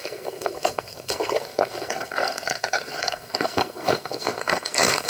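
Cardboard Lego set box being opened by hand: faint scattered taps, scrapes and tearing, with a louder burst of rustling about four and a half seconds in.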